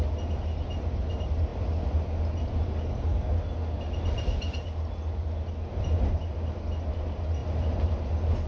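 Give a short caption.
Scania N230UD double-decker bus on the move, heard from inside the upper deck: a steady low engine drone with road noise, and a faint high-pitched squeak now and then.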